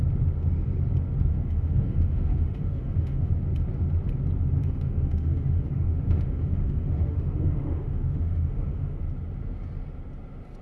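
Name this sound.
car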